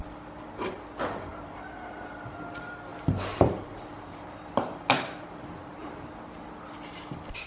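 Sharp wooden knocks and bumps as an open pine speaker box is handled on a plywood workbench. There are about seven in all, the two loudest close together a little past the middle, over a faint steady hum.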